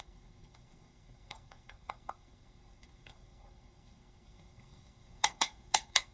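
Small scissors tapping and scraping in a compact of crumbled pressed eyeshadow, with faint scattered clicks. Near the end come four sharp, loud taps close together as the plastic compact is knocked against the glass plate to empty the powder.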